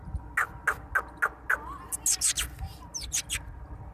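A person making quick kissing squeaks to get a dog's attention, in three short runs of sharp chirps.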